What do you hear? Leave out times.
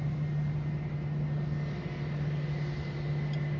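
Airbus A319 jet engines at idle as the airliner taxis.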